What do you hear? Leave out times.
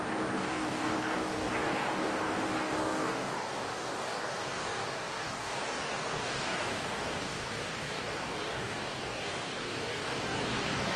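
Sea surf washing in: a steady rushing that swells and eases, with wind on the microphone.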